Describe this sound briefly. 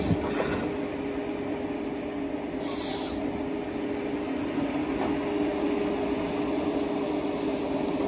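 John Deere 953MH tracked harvester's diesel engine running steadily under hydraulic load while its Waratah 622B head grips, feeds and delimbs conifer stems. The drone carries a steady tone, broken several times by short high-pitched hissing bursts and a few sharp knocks.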